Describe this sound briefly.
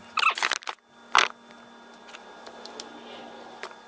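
Scattered sharp clicks and light knocks from something being handled.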